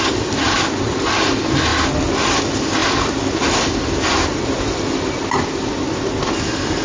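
Paratha sizzling faintly on a hot iron tawa as a silicone brush greases its top in soft strokes about two a second. The strokes stop about four seconds in, and a single sharp click follows about a second later.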